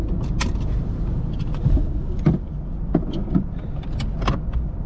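Scattered small clicks, knocks and rattles of things being handled inside a stationary car, over a steady low rumble.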